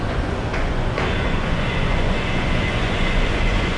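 Steady low rumble with a hiss over it, broken by two sharp clicks about a second in, after which a faint steady high whine runs on.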